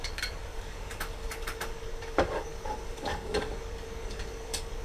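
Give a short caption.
Scattered light clicks and a few heavier knocks of small parts being handled while the stock spool holder is fitted onto a Creality CR-10S 3D printer's frame, over a steady faint hum.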